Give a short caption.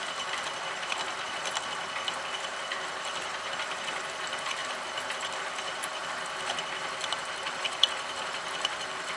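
Milling machine running under power feed as a spiral end mill cuts the edge of a cam held on a geared dividing head: a steady mechanical whir of motor and gears with fine rapid ticking from the cut.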